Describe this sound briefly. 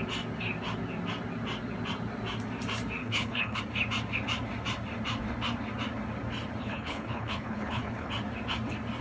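Several knocks and rustles.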